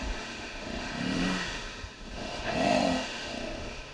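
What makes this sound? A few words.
dirt bike engine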